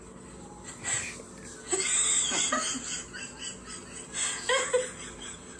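Short, scattered bursts of laughter and giggling through a tablet's speaker.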